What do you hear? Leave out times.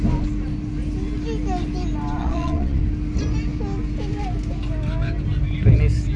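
Cabin noise inside a slow-moving Vande Bharat express train: a steady low rumble with a constant hum, under background chatter from other passengers.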